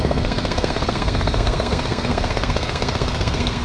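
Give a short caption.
Steady outdoor street noise of road traffic beside a wide road.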